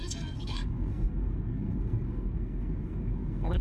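Steady low rumble of engine and tyre noise inside a moving Hyundai car's cabin.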